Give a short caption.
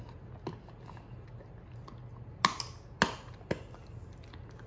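A wolfdog crunching a hard, stick-shaped chicken-liver dog treat.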